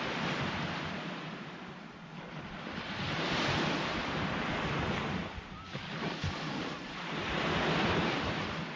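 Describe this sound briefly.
Sea waves breaking on the shore.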